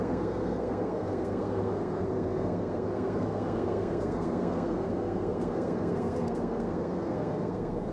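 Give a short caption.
Optare Solo midibus engine and running noise heard inside the saloon: a steady low hum with light rattles.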